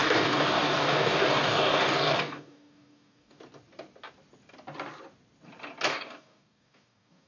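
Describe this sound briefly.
Brother LS1520 electric sewing machine running steadily under its foot pedal, stitching through fabric.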